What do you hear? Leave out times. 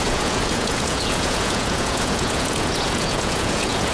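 Steady rain falling: a dense, even hiss with separate drops ticking through it here and there.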